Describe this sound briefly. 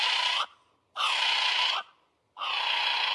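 Kiwi calling.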